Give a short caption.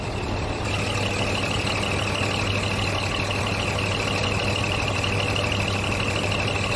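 Scania P truck's diesel engine running steadily at idle.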